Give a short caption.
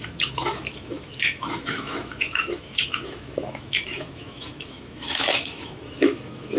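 Biting and chewing sweet corn kernels off the cob: many short, irregular crunches and clicks of teeth through the kernels, with chewing between bites.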